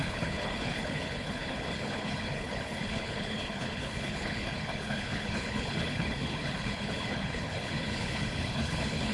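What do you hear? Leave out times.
Empty coal cars of a freight train rolling steadily past: a continuous rumble and clatter of steel wheels on the rails, with a rapid clickety-clack.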